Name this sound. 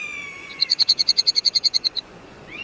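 eagle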